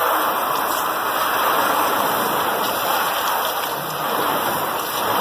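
Garden hose spray nozzle jetting water onto the polished aluminium skin of an Airstream trailer, a steady spray of water splashing on sheet metal as the panel is rinsed off.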